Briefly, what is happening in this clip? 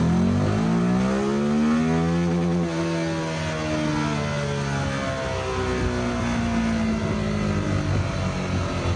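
Motorcycle engine running a chassis-dynamometer power pull.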